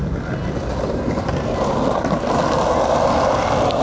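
Skateboard wheels rolling on a concrete path, the rolling noise growing steadily louder as the rider approaches and passes close, with a couple of short clicks along the way.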